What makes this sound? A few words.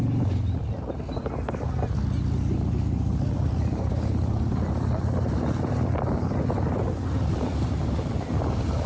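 motorcycle engine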